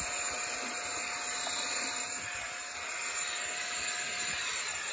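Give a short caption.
ATEnge TAD07 electric air duster running continuously, its fan giving a steady rush of air with a thin, steady motor whine, a sound comparable to a hair dryer.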